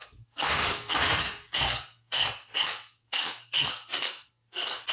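Impact driver working the Allen screws at the bottom of a Harley-Davidson Shovelhead's fork lower legs, fired in about ten short bursts, the first two longest and loudest, to break the screws loose.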